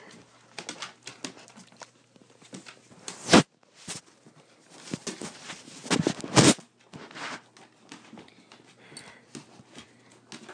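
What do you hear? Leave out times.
A dog licking and nibbling at wet hair close to the microphone: a busy run of wet mouth clicks, smacks and rustling.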